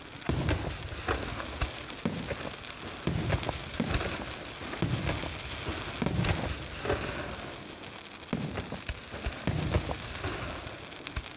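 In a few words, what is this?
fireworks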